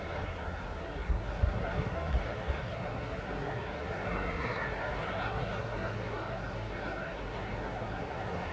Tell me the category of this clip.
Soundscapes > Urban